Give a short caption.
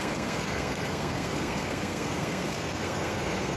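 Heavy rain falling steadily.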